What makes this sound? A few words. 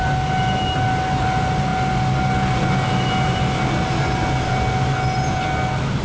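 train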